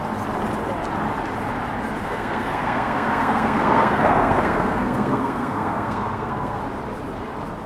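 A road vehicle passing by in street traffic; its noise swells to a peak about halfway through and then fades. A short knock comes just after the start.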